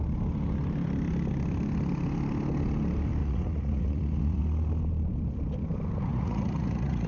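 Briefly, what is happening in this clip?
Onboard sound of a racing kart's engine running hard at race speed, with wind and road hiss.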